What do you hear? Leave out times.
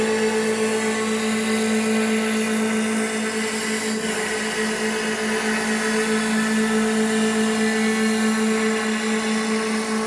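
CNC milling machine roughing a mahogany pattern with a 3/4-inch carbide end mill at about 3,300 RPM: a steady spindle whine under a loud hiss of wood being cut into chips.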